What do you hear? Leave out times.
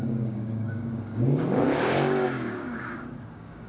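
2017 Dodge Charger R/T's HEMI V8 accelerating and revving past the camera.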